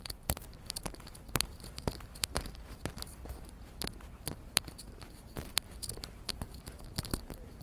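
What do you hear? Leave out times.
Irregular sharp clicks and crackles close to the microphone of a handheld phone carried while walking: handling noise, with no steady sound behind it.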